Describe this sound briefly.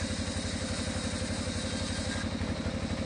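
Sawmill band saw running with a steady low, pulsing drone, its blade cutting lengthwise through a long mango wood slab as it is pushed along the table. The level swells slightly a few times.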